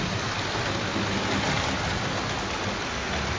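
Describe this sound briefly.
Tri-ang Hornby 00-gauge model steam locomotive and its coaches running on the track: a steady electric-motor hum with wheel rumble.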